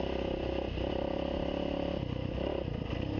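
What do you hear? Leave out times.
Dirt bike engine running hard on a trail ride, its pitch rising and falling again and again with the throttle.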